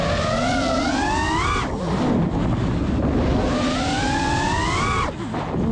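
GEPRC Mark 5 FPV quadcopter's motors and propellers whining, heard from the GoPro on board. The pitch climbs as the throttle is raised, then drops sharply as it is cut, about two seconds in and again about five seconds in. A steady rushing noise runs underneath.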